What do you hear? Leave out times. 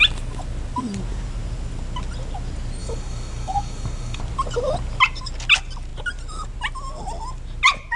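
Dogs whimpering and whining in short high-pitched calls, eager over a frog in the water that they can't reach.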